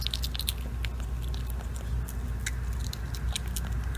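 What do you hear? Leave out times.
Kinkajou chewing a peeled banana: irregular small mouth clicks and smacks, over a steady low hum.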